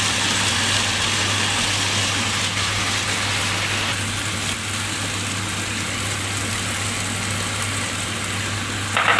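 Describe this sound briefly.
Onions, garlic and julienned potatoes sizzling in hot oil in a nonstick frying pan, later with noodles and dark sauce, stirred with a spatula.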